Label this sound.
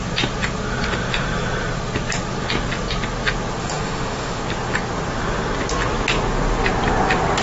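computer clicks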